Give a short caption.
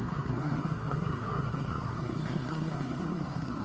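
Steady road traffic noise of motor vehicles, heard from a bike riding through city streets.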